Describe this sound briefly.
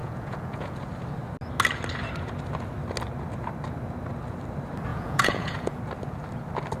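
Softball fielding drill.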